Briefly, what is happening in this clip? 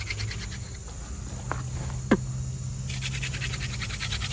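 Hand drill friction fire: a horseweed spindle twirled fast between the palms, its tip grinding into a water oak fireboard with a steady dry rasping and rubbing.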